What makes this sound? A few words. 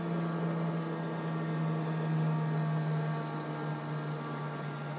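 drone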